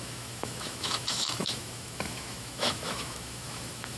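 Cat crunching dry kibble: faint, crisp crunches at irregular intervals, with a quick run of them a little over half a second in.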